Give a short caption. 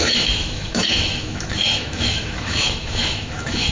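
A metal spoon stirs and scrapes peanuts around a pan, the nuts rattling against the metal as they fry in a little oil. Several stronger scrapes stand out from the steady stirring.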